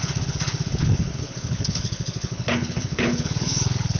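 Motorcycle engine running while the bike is ridden, a steady fast low pulse that briefly eases about one and a half seconds in.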